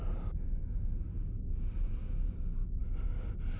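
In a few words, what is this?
man screaming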